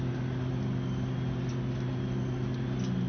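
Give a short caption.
Engine of concrete conveyor machinery running steadily with a low hum.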